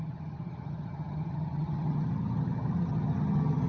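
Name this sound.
fire engine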